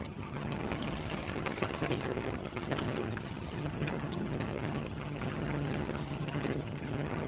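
Mountain bike tyres rolling fast over a rough, stony trail: a steady crackle and crunch of gravel with constant small clicks and rattles from the bike.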